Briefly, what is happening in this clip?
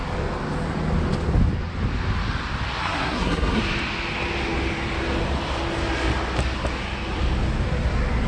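Wind buffeting the microphone as a low, uneven rumble, mixed with road traffic passing.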